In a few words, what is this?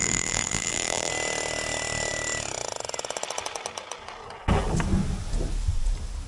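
demolition hammer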